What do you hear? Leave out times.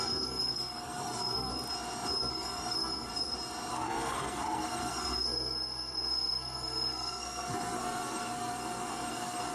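Haas VF3 CNC vertical mill's end mill cutting 1018 cold-rolled steel.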